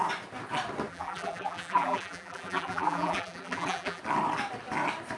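Fox terrier scratching and digging rapidly at a leather sofa, paws rasping on the leather, with short excited vocal sounds from the dog coming every second or so.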